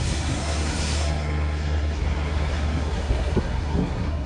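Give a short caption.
Freightliner semi-truck's diesel engine running at low speed as it pulls a refrigerated trailer past, a steady low drone that grows louder as the rig comes closer.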